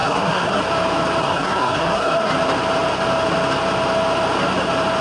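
Railroad motorcar running along the track, its engine and steel wheels on the rails making a loud, steady drone with a constant whine through it.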